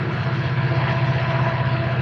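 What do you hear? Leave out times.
A set of EMD SD70-series diesel locomotives working as mid-train helpers under heavy load, moving a loaded coal train up the grade. Their engines make a loud, steady low drone, with steady higher tones held above it.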